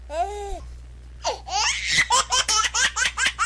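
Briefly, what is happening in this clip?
High-pitched laughter, like a child's.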